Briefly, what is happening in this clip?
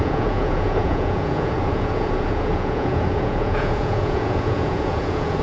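Kintetsu 1010 series electric commuter train running between stations, heard from inside the car: a steady rumble of wheels and running gear.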